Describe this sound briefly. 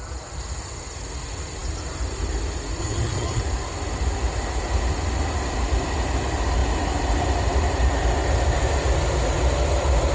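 A train running through the station below.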